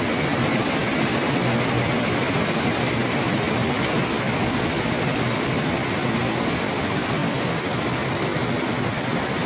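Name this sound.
rain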